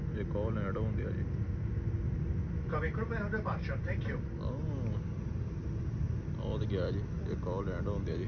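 Steady low rumble of a jet airliner's engines heard from inside the cabin as it taxis, with voices talking over it several times.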